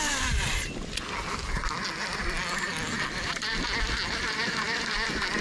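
Baitcasting reel being cranked to retrieve a lure, its gears giving a steady whirring buzz.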